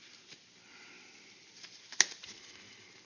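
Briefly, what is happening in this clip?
Small metal pick clicking and scraping against a cap's metal top button as it is pried loose.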